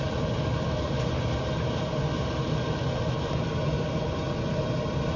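Steady low mechanical rumble, unchanging throughout.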